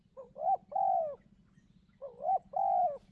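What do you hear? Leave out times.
Spotted dove (tekukur) cooing.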